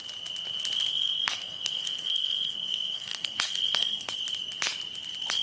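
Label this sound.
fire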